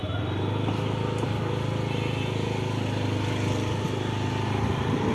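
Two-wheeler engine running at a steady pace while riding, a low steady drone.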